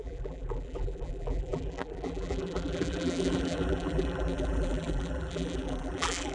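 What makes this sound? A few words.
passing train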